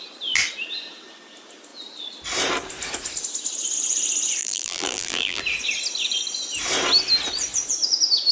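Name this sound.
trowel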